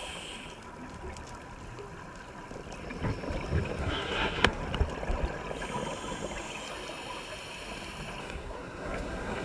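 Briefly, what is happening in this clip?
Scuba regulator breathing heard through an underwater camera.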